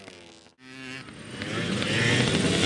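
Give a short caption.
Youth racing quads (ATVs) revving hard as they pass over a dirt course, their engine pitch rising and falling as the riders work the throttle.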